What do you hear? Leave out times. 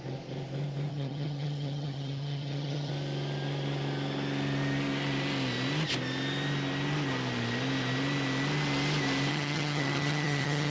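A hot farm pulling tractor's diesel engine, an International, dragging the weight-transfer sled down the track under full load.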